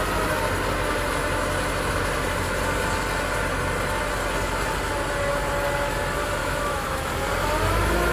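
Kubota tractor's diesel engine running steadily under load while pulling a disc harrow through dry ground. Near seven seconds in its note sags briefly, then picks up again a little louder.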